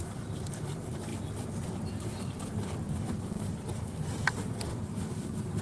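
Horse's hooves stepping through soft sand arena footing, quiet and irregular, over a steady outdoor rumble. A single short bird chirp about two thirds of the way through.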